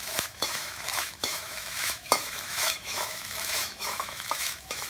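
Instant noodles with egg and vegetables sizzling in a hot wok while a metal wok ladle stirs and tosses them, with irregular knocks and scrapes of the ladle against the wok.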